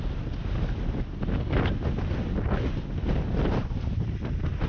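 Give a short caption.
Wind rushing over the camera microphone of a skier at speed, with skis scraping and chattering on firm, tracked snow.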